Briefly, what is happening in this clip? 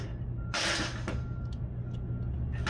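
Hammer blows and sharp metal clanks on the wheel caster of a wire shopping cart lying on its side.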